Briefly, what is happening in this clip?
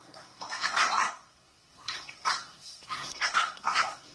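French bulldog puppy giving short play barks and growls in several bouts while play-fighting.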